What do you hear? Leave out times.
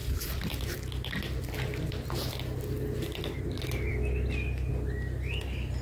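A kitten crunching dry kibble.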